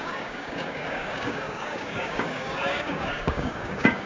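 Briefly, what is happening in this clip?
Low murmur of many people talking at once in a large hall, with a few sharp knocks.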